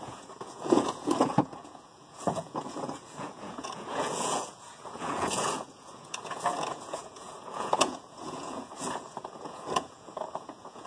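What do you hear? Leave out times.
Irregular scraping and shuffling with scattered knocks, as a person shifts about on a mechanic's creeper on a garage floor.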